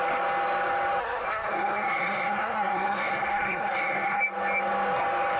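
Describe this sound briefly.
Wood lathe turning a beech vase while a hook tool cuts shavings from its inside, heard sped up eightfold as a steady high-pitched machine whine over cutting noise.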